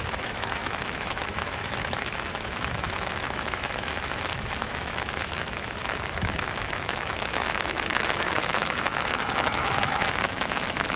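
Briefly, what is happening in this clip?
Steady rushing noise of rain and breaking sea surf.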